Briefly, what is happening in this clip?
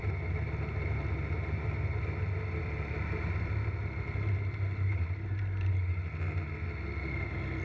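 Motorcycle engine running steadily under way, heard from a camera mounted on the bike.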